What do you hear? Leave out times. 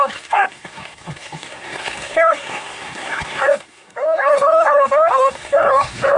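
Dogs yelping in quick, high, repeated barks.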